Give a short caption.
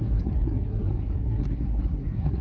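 Steady low rumble in the cabin of an Airbus A321-200 as it rolls along the runway after touchdown: engine and wheel noise heard from inside.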